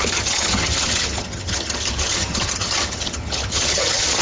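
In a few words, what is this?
plastic wrapping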